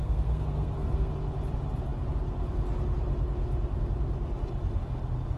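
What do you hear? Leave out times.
Car engine and tyre noise at highway speed, heard from inside the cabin.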